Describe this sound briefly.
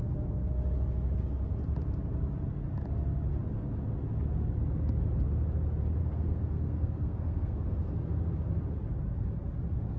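City bus under way, heard from inside the passenger cabin: a steady low engine and road rumble, with a faint whine that rises in pitch now and then as the bus gathers speed.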